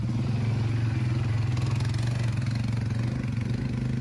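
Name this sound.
ATV engine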